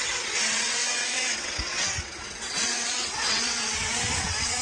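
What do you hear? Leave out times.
Radio-controlled model cars running on a dirt track, their small engines whining and revving so the pitch keeps rising and falling.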